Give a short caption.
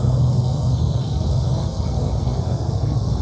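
Outdoor summer ambience: a steady, high insect drone over a low rumble, with a couple of faint short chirps.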